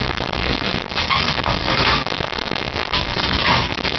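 A corgi mouthing and picking up a plush toy: several short, high squeaks and light scuffles, the clearest squeak about a second in.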